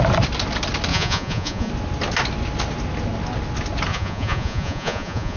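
Computer keyboard typing: scattered, irregular key clicks, with one louder click about two seconds in.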